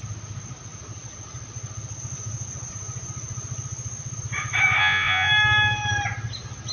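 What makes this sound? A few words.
rooster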